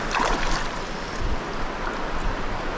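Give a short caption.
Rushing water of a shallow river rapid, with splashes.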